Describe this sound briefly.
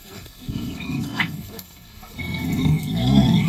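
A farrowing sow grunting in four drawn-out, deep bouts.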